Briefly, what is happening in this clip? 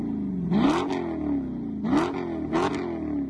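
Dodge Charger Scat Pack's 6.4-litre 392 HEMI V8, breathing through Dynomax Race Bullet mufflers, being revved while parked. It gives about a dozen quick throttle blips, each one climbing sharply in pitch and dropping back to idle, in clusters with short pauses between them.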